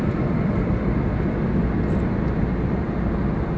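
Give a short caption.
Steady running noise of a 1939 Cadillac V16 convertible sedan heard from inside the cabin with the top up: the V16 engine and road noise under way.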